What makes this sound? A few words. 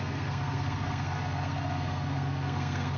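locomotive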